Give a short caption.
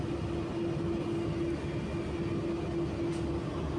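Inside an Auckland AM class electric train running between stations: a steady electric hum over wheel and track noise.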